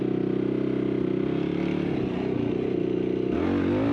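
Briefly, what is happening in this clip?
Yamaha YFZ450R sport quad's single-cylinder four-stroke engine running under way, revving up and dropping back again and again as the throttle opens and closes and it shifts gears.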